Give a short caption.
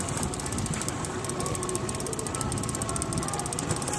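Spinning fishing reel being cranked while playing a walleye, a steady rapid ticking, over wind and water noise.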